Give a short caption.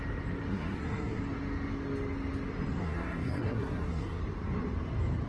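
Inside an electric suburban train running at speed: a steady rumble of wheels on track with a low motor hum.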